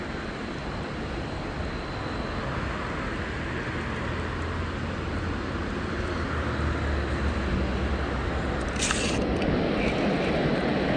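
A steady low engine drone that grows slowly louder throughout, with a short high hiss about nine seconds in.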